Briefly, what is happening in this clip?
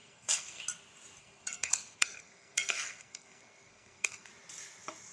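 Metal spoon scraping and clinking against a metal pot while cooked rice is scooped out and served onto a plate: a string of irregular clinks and short scrapes.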